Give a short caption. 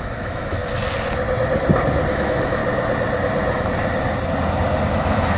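Scania S580 truck's V8 diesel engine pulling a semi-trailer past.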